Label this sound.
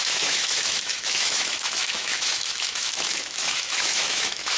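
plastic bag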